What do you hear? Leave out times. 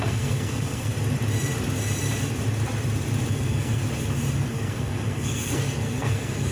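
Passenger train running along the track, heard from an open coach window: a steady low rumble of wheels on rails with a few faint clicks.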